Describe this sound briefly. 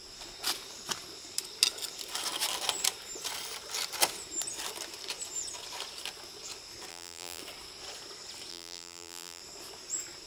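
Steady high-pitched insect chorus of crickets or cicadas.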